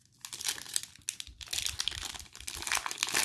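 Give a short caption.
Plastic-foil wrapper of a Panini Mosaic football card pack crinkling and tearing as it is torn open by hand.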